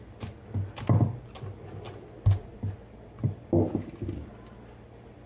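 A glass bottle base pressing minced meat into a plastic ring mould on a plate, with scattered soft knocks and taps as the bottle and ring are handled. The ring is lifted off near the end.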